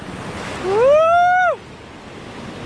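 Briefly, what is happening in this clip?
Ocean surf washing and breaking over shoreline rocks, with wind on the microphone.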